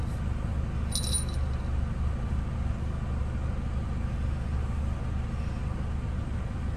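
A small bell on a cat's collar jingling twice, briefly, about two seconds apart, as the cat moves, over a steady low hum.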